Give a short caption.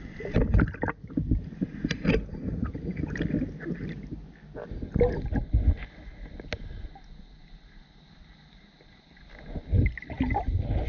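Lake water sloshing and splashing around a camera held at and just below the surface, while a wading metal detectorist works a mesh sand scoop through the water.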